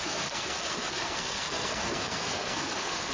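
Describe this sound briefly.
Steady rush of wind and sea water at sea, with no distinct engine tone or knocks.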